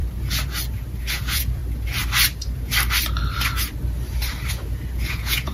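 1990 Fleer baseball cards being slid one by one off a stack in the hands, card rubbing on card in a string of faint, short swishes.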